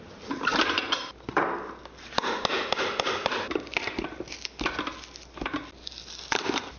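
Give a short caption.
Cobbler's hand tools at work on a leather-soled dress shoe: irregular scraping, cutting and knocking.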